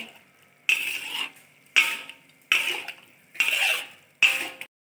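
A utensil stirring and tossing curry instant noodles and prawns in a wok: six scraping strokes about one a second, each fading quickly. The sound cuts off suddenly near the end.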